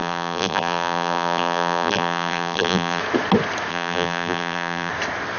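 Nakamichi BX-2 cassette deck transport in rewind, running faintly with several irregular light clicks from the mechanism. It doesn't rewind properly: the little rubber drive wheel lacks the grip to drive the reels, which the owner puts down to a worn idler pulley.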